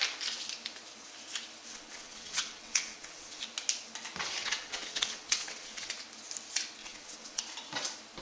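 Rustling with irregular sharp clicks, about one or two a second, over a steady low hum.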